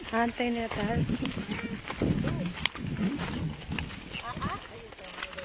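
People talking casually in short snatches, in several short phrases.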